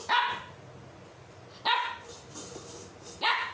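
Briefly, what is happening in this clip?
Husky puppies playing tug-of-war with a cloth.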